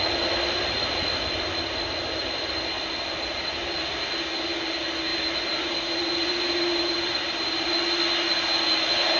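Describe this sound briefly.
McDonnell Douglas MD-11 tri-jet's engines running at idle while it holds on the runway before its takeoff roll.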